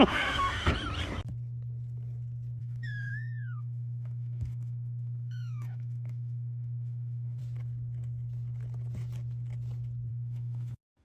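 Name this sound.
kitten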